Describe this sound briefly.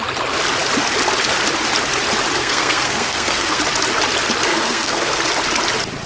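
Steady rushing, trickling water.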